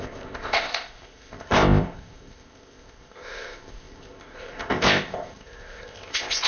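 An interior door pulled shut with a loud bang about one and a half seconds in, after a lighter knock. About four and a half seconds in it is opened again, with a knock and then a few latch and handle clicks near the end.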